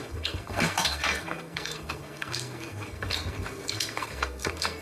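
Spoons and chopsticks clinking and scraping against ceramic rice bowls and a pan, in a run of short, sharp clicks.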